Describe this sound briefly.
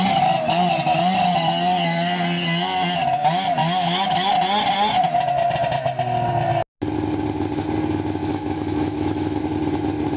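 Two-stroke snowmobile engine running and being revved, its pitch wavering up and down, as the sled is ridden up a ramp onto a trailer.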